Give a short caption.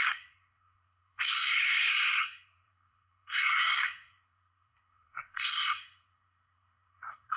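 Caracal calling.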